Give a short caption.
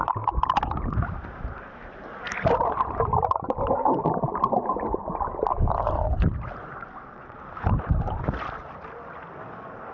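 River water rushing over rock.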